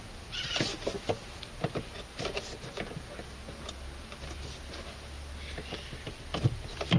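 Plastic tail-light housing being pushed back into a car's rear body: a scatter of small plastic clicks and scrapes, then one sharp knock about six and a half seconds in.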